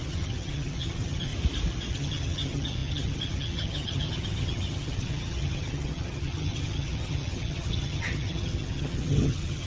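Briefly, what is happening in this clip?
Steady low wind rumble on the microphone, broken by about a dozen scattered short sharp sounds of a person moving through a karate kata: stepping, stamping and turning on a hard tiled floor.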